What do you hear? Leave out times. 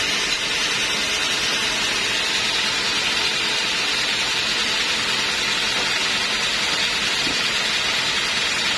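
Homemade band sawmill running steadily, its motor and band blade making an even, unbroken whir.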